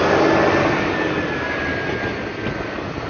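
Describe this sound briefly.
A vehicle passing by.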